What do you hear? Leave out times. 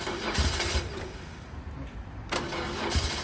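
A BMW R1100S's 1085 cc boxer twin being cold-started on its electric starter.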